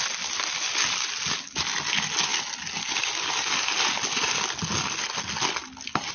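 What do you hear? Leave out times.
Clear plastic wrapping crinkling as it is handled and unwrapped.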